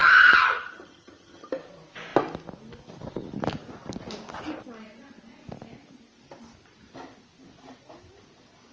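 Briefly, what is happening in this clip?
Pages of a comic album being handled and turned: paper rustles and scattered light taps.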